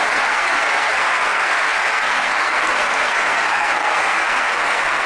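Audience applauding: steady, even clapping that starts to fade near the end.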